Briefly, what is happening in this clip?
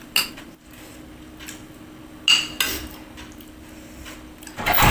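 Metal spoon clinking and scraping against plates and bowls while eating, in scattered sharp clicks.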